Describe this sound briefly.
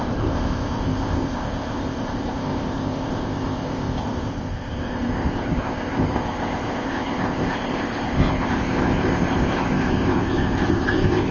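DB class 612 tilting diesel multiple unit standing with its underfloor diesel engine idling: a steady mechanical hum with low even tones. A few light clicks and knocks break in over it.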